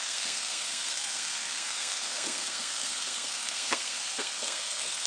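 Slices of Korean hanwoo beef and king oyster mushrooms sizzling steadily on a hot griddle, with a few faint clicks about halfway through.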